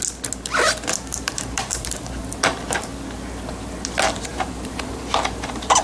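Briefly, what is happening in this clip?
Plastic shrink wrap crinkling and tearing as it is peeled off a DVD case by hand, with scattered clicks and taps from handling the plastic case.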